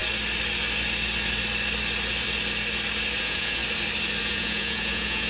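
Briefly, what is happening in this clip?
Thermwood five-axis CNC router running.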